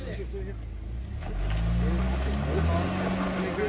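Tank 300 SUV engine revving under load as the vehicle pulls forward through mud, rising in pitch about one and a half seconds in and holding high before easing near the end.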